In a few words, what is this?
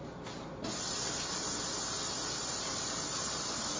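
hiss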